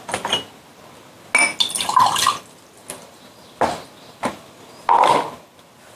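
Olive oil poured into an empty ceramic bowl, splashing and dripping, with a few light clicks and taps in between.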